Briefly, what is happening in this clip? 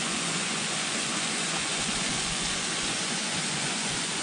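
Steady rush of flowing river water.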